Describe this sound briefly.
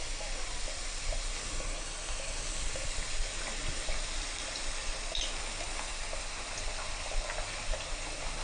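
Puris, rounds of rolled flour dough, deep-frying in oil in a stainless steel pan over a medium-to-low flame, with a steady sizzle and bubbling of the oil around them.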